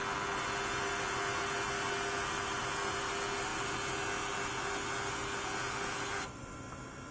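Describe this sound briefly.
Ultrasonic tank and liquid-circulation setup running with a steady hum of many fixed tones and a bright high hiss.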